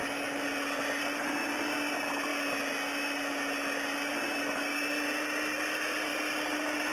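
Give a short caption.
Electric hand mixer running steadily, its beaters whirring through chocolate cheesecake batter in a mixing bowl.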